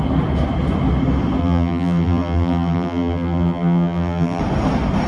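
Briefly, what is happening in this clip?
Running noise of a Kawasaki C151A metro train heard from on board.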